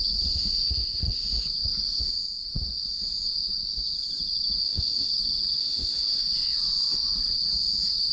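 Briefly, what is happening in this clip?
Insects singing in one steady, unbroken high-pitched trill, with scattered short clicks and low bumps over it.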